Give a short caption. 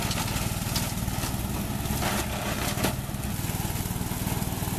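Riding mower with a front brush cutter, its engine running steadily under load as it cuts and shreds brush and saplings.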